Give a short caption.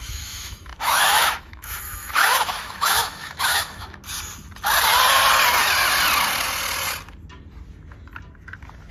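Electric drive motor and gears of a toy RC rock crawler whining in short throttle bursts, the pitch rising and falling with each burst, while its wheels spin in loose dirt on a steep slope.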